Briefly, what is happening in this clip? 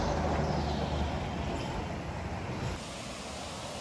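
River water rushing over a low dam spillway: a steady, even rush.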